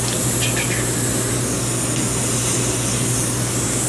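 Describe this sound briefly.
Steady low hiss and hum of background room noise.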